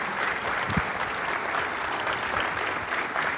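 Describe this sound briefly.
Audience applauding.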